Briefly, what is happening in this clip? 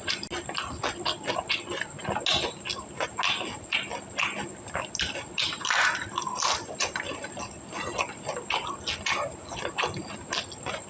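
Close-miked eating of pani puri (golgappa): the crisp hollow puri shells crack and crunch in the mouth, with wet chewing and smacking, in irregular sharp bursts.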